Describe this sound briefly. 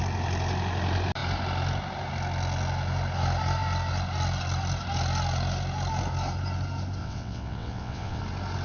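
Mahindra farm tractor's diesel engine running steadily as the tractor drives over dried plants to thresh them.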